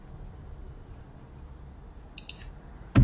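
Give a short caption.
Computer keyboard keystrokes.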